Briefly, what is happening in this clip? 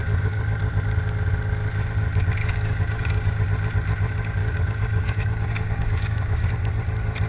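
Arctic Cat ZR 500 snowmobile's two-stroke engine running at a steady pitch as the sled rides.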